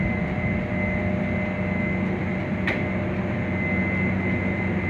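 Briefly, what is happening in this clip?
TRA E200-class electric locomotive E212 pulling its train away from the platform.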